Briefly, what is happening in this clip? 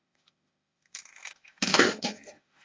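Fabric scissors snipping through stiff Velcro hook tape: a few faint clicks.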